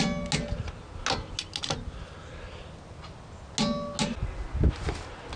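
Click-type torque wrench set to 75 ft-lb clicking as it reaches torque on a wheel's lug nuts, which means each nut is tightened to spec. Sharp metallic clicks with a brief ring come in a pair about half a second in and another pair about three and a half seconds in, with lighter clicks and knocks between.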